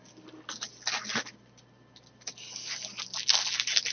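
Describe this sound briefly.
Trading card pack wrapper being torn open and crinkled, in irregular rustling bursts.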